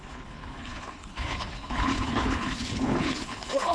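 A mountain bike's rear freehub ratchet buzzing as the rider coasts in, with tyre noise on the dirt trail. It grows louder from about one and a half seconds in as the bike comes close.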